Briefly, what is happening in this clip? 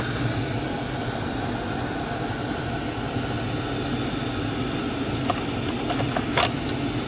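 BMW 550i xDrive's 4.4-litre twin-turbo V8 idling steadily in Park, heard from inside the cabin.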